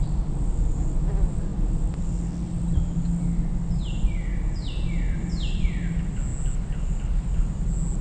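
Outdoor nature ambience: a steady high, insect-like trill over a low rumble. About four seconds in come three quick falling chirps in a row.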